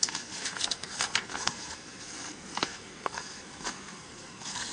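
Paper pages of a printed instruction manual rustling and crackling as they are turned and pressed flat by hand, in irregular bursts with a few single ticks.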